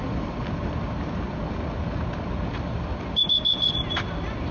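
Steady outdoor background noise, then about three and a half seconds in a referee's whistle: a quick run of short high blasts ending in a brief held note.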